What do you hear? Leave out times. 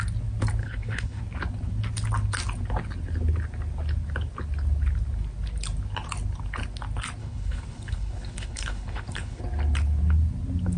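A person chewing and biting into a soft sandwich bun, close to the microphone, with many short wet mouth clicks over a low steady hum.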